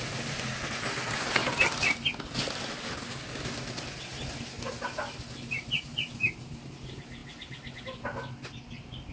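Walk-behind broadcast spreader pushed across grass, its wheels and spinning plate rattling as it throws fertilizer granules, loudest about one and a half seconds in and fading soon after. Birds chirp briefly a few times.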